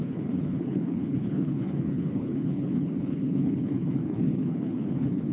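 Steady cabin noise of a jet airliner in flight, heard inside the cabin: an even low rumble of engines and airflow with no change in level.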